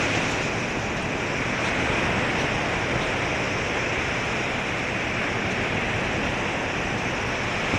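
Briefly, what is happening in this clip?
Small lake waves washing onto a sandy shore.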